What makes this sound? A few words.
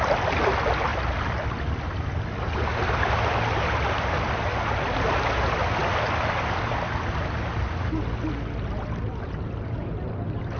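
waves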